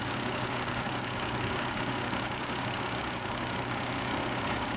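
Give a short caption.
2009 BMW 5 Series inline-six idling at about 660 rpm with an intermittent misfire: a few times the idle stumbles as a failing cylinder 3 ignition coil drops out.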